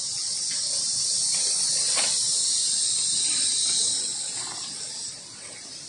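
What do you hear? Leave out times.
Steady high-pitched insect chorus.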